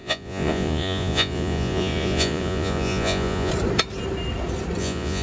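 Perforated metal spatula stirring and scraping beef fry on a large flat iron tawa, striking the griddle with sharp clinks: two quick ones at the start, then about one a second, over steady background noise.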